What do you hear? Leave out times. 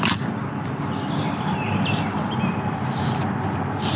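Light clicks and knocks from handling a baitcasting rod and reel in a kayak.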